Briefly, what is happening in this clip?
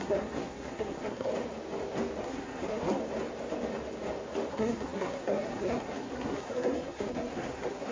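Girbau commercial front-load washer running a hot wash, its drum turning wet laundry through soapy water. A steady motor hum sits under irregular sloshing and soft knocks.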